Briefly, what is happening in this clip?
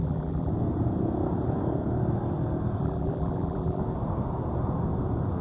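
Steady city road traffic: cars and motorcycles driving past on the street alongside, the noise swelling now and then as vehicles pass close.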